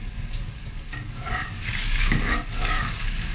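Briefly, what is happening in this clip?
Paratha frying in oil on a cast-iron griddle (tawa), sizzling steadily.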